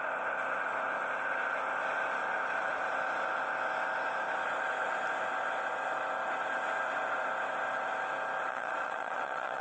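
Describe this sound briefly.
Boat engine running steadily under way, a constant drone with the rush of the moving boat.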